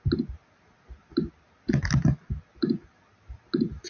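Separate clicks of a computer keyboard and mouse, fairly faint, with a quick run of three or four about two seconds in.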